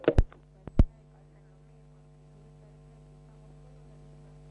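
Two sharp clicks on a telephone line as the call is hung up, followed by a faint, steady electrical hum.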